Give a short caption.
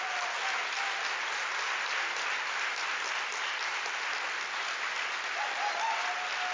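Large audience giving a standing ovation: steady, dense applause, with a few short cheers rising above the clapping now and then.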